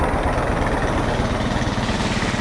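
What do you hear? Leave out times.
Honda ATV engine running as the quad rides along a rough, muddy trail, heard as a steady, dense rumble from a camera riding on the vehicle.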